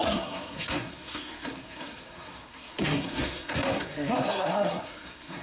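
Practice weapons striking against a shield during sparring: several sharp knocks, two bunched close together near the start and a loud one in the middle, with a shout of "One!" counting a hit.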